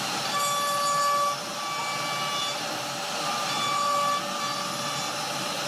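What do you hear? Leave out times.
CNC router spindle carving a relief pattern into a wooden panel: a steady cutting noise, with high whining tones that fade in and out as the bit moves through the wood.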